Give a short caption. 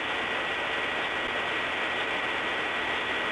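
Steady faint hiss of the recording's background noise, with a thin steady high whine running under it; nothing else happens.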